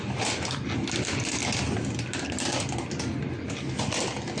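Potato chips in a mayonnaise salad crunching and crackling in quick, irregular clicks.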